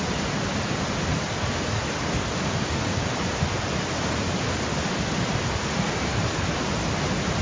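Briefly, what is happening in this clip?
Floodwater in a typhoon-swollen river rushing steadily through white rapids, a continuous full-bodied rush of water.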